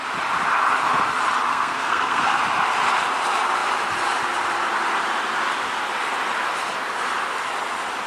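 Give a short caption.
Boeing 777-200ER jet engines running as the airliner rolls out along the runway after landing.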